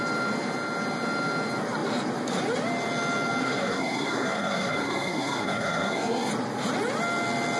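Stepper motors of a mUVe 1 resin 3D printer whining as its axes drive through a print. A steady high whine glides up about two seconds in to a higher pair of tones, holds for about three seconds, then glides back down as the motion slows.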